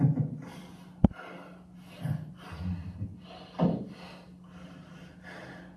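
A man's short breathy non-speech sounds, a handful of separate bursts, played through a TV speaker over a steady low hum. A sharp click about a second in.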